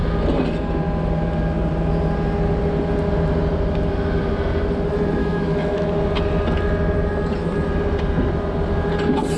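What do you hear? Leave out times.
Takeuchi compact excavator's diesel engine and hydraulics running steadily under load while digging and swinging. A few sharp knocks and clanks are heard as the bucket works and drops dirt into a dump truck bed.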